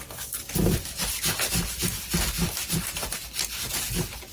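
Tarot cards being handled and laid out on a table, heard faintly: a dull thump about a second in, then a run of soft taps and light rustles.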